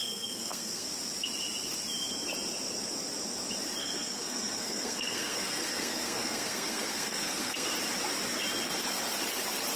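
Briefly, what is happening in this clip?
Steady high-pitched drone of insects over the hiss of flowing stream water, with short faint chirps now and then and a few light clicks.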